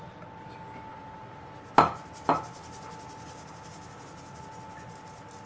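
Flour being sifted through a metal mesh sieve: two light knocks of kitchenware about one and a half and two seconds in, then a faint fast ticking as the sieve is shaken.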